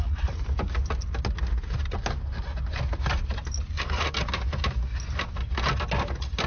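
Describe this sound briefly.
Plastic steering-column shroud being handled and pressed into place: irregular clicks, knocks and rubbing of plastic trim pieces, over a steady low rumble.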